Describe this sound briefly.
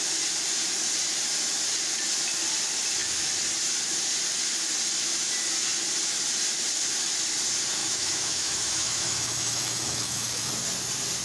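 Vertical machining centre cutting under flood coolant.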